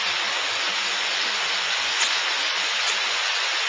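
Steady rushing of water spilling down a boulder waterfall, an even hiss with one faint tick a little after two seconds in.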